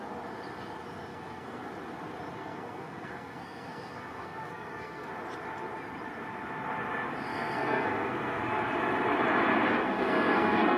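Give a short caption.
Airliner passing.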